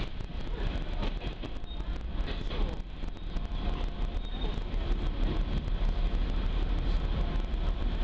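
Interior of a Tenryu Hamanako Railroad diesel railcar running along the line: a steady low rumble from the engine and the wheels on the rails, with irregular knocks and rattles from the track.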